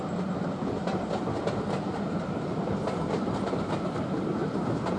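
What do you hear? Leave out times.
Heritage railway coaches rolling past behind a steam locomotive, the wheels clicking in a fast steady rhythm over the rail joints. The sound slowly fades as the train draws away.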